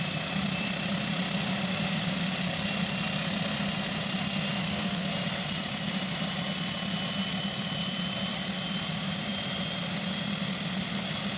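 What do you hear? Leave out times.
Allison 250-B17C turboprop engine of a Maule MX-7-420 running on the ground, its propeller turning.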